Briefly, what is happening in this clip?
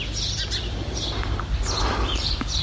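Small birds chirping in quick, repeated short calls, over a few soft footsteps and a low steady rumble.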